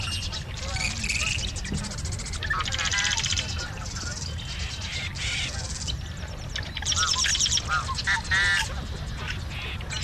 Bear River Migratory Bird Refuge at dawn
Corinne, UT, USA, 18 May 2010, 07:46